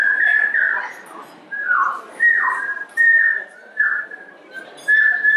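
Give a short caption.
A person whistling bird-like calls.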